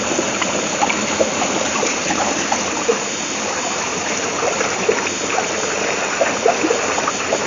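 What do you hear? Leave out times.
Small rocky stream spilling over boulders in a little waterfall: a faint steady rush of water with many small plops and drips through it.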